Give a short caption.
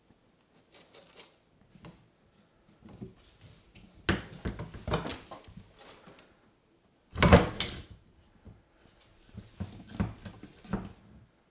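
An Argus monitor lizard feeding on a hamster in a bathtub: scuffling, claws scraping and knocks on the tub in several bursts.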